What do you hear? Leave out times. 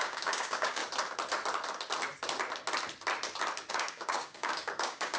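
A roomful of people clapping their hands in applause. It starts suddenly just after the opening and keeps going.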